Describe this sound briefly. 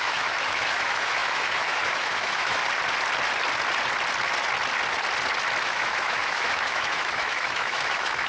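Concert audience applauding just after a big band's last chord cuts off.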